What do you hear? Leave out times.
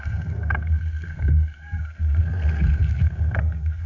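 A cedar-framed, cloth-covered sliding-seat rowing wherry under way: a steady low rumble of water along the hull.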